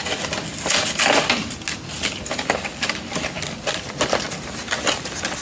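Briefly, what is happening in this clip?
Cardboard toy box being torn open by hand: irregular ripping and crinkling of thin card and paper.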